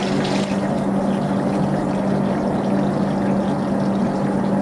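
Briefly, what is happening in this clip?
Potato sticks deep-frying in a pan of hot oil.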